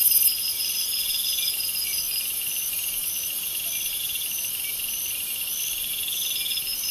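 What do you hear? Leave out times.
Night insects, crickets or bush crickets, chirping in a steady repeating pattern.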